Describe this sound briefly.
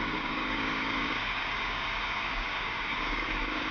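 Kawasaki KX500 two-stroke dirt bike engine running under way on a trail, its pitch rising and falling with the throttle, with a few sharp knocks along the way.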